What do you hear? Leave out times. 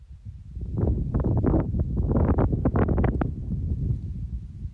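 Wind buffeting a handheld camera's microphone.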